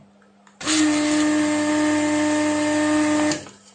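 Electric vacuum desoldering gun's pump running steadily with a held tone, sucking old solder off circuit-board joints to clear dry solder joints. It starts about a second in and cuts off near the end, after about three seconds.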